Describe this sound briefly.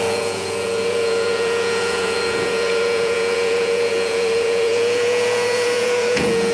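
Bissell Helix upright vacuum cleaner running on carpet with a steady high motor whine that shifts slightly in pitch as it is pushed along.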